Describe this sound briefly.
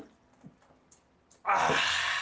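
Mouth-made drinking noises.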